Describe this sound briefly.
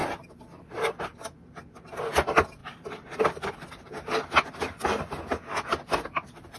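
CPU tower cooler being wrestled out of its black molded plastic packaging tray: irregular rubbing, scraping and knocking of plastic against the cooler and the table, in bursts with short pauses.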